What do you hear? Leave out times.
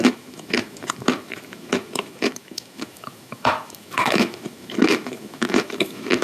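Close-miked chewing and wet mouth sounds of a thick cream mixed with crumbs, with irregular sharp clicks and crackles. A metal spoon now and then clicks and scrapes against the glass bowl.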